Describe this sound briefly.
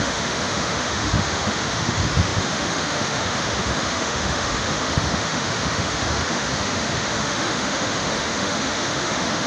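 Steady rush of water flowing below a concrete dam, an even, unbroken noise.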